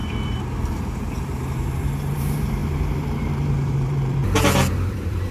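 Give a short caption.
Heavy diesel dump truck engines running and moving, with a reversing alarm beeping in regular pulses for much of the time. A short sharp hiss of air brakes comes late on.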